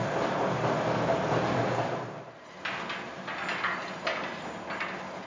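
A steady rushing noise for about two seconds, then a run of irregular knocks and scrapes as a long wooden pole rakes the embers in a wood-fired brick bread oven.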